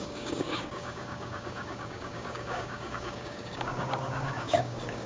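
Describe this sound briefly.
Boxer mother dog panting hard while whelping.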